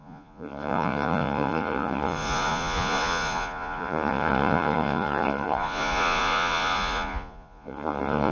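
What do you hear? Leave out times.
Scuba diver breathing through a regulator underwater.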